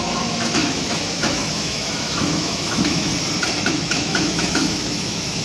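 Steel hoist chain clinking and knocking against a heavy roller frame as the frame is lowered and positioned, with a run of quick metallic clicks about three and a half seconds in, over steady workshop noise.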